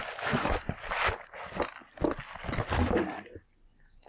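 Paper and cardboard packaging crinkling and tearing as a package is opened by hand, with a few dull handling knocks; it stops about three and a half seconds in.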